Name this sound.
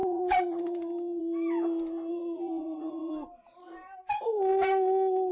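dog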